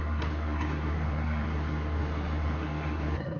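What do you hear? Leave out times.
Heavy construction machinery running with a steady low drone and a few light clicks.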